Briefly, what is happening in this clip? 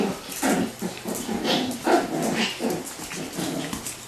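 Japanese Spitz mother and puppy play-fighting, with a string of short dog vocal sounds, growls and barks.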